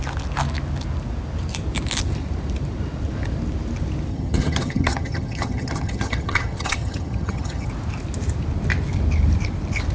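A common brushtail possum crunching on a raw carrot: faint, scattered crisp bites with quieter chewing between them, the sharpest bite a little before seven seconds in.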